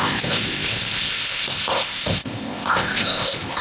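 King oyster mushroom and pork belly strips sizzling in oil in a wok, tossed quickly with a steel wok ladle that scrapes and knocks against the pan several times. The sizzle drops out for an instant about halfway through.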